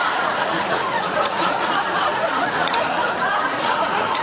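Studio audience laughing, many people at once in one long, steady laugh.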